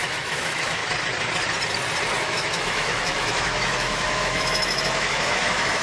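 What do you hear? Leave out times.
Steady vehicle engine noise, running evenly without a break.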